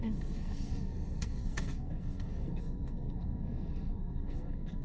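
Steady low rumble of an idling car heard from inside the cabin, with a couple of faint clicks of chewing.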